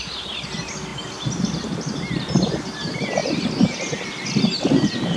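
Several birds singing together in a dense outdoor chorus of short chirps and whistling phrases, some gliding in pitch. From about a second in, irregular low rumbles come and go beneath them.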